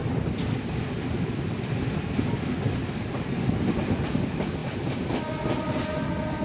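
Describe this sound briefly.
Moving passenger train heard from its open doorway: wheels clattering over the rail joints amid steady running noise.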